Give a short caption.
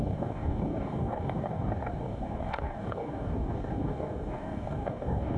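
Steady rumbling wind noise on the microphone, with scattered light clicks and ticks.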